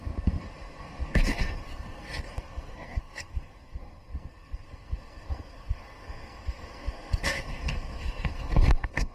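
Small waves washing and splashing against the rocks of a seawall, a steady wash of water. A sharp knock comes about one and a half seconds in and a few more near the end, the last of them the loudest.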